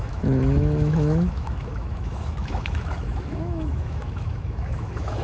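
Steady low rumble of wind across the microphone at the lakeshore. About half a second in, a person's voice holds one level, hummed note for about a second, with another short vocal sound later.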